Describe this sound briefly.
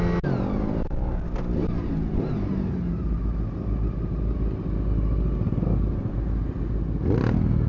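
Motorcycle engine holding a steady note while cruising.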